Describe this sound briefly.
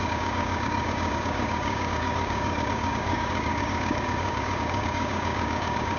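Band sawmill's pull-start gasoline engine idling steadily, not cutting, with a steady high whine over an even low hum.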